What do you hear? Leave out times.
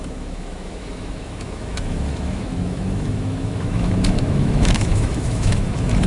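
Inside an Opel Astra coupé pulling away from a standstill.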